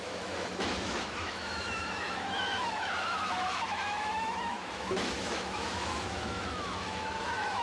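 Car tyres squealing again and again in wavering, sliding pitches over a steady engine rumble, with two brief louder rushes of noise, about half a second in and about four and a half seconds in.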